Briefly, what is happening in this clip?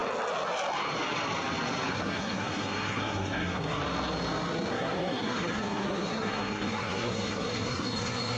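HAL Tejas fighter's single GE F404 turbofan running loudly and steadily.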